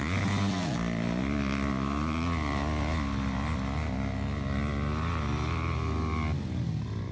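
Dirt-bike engines revving hard, their pitch rising and falling as the riders throttle and shift. The loudest engine drops away about six and a half seconds in.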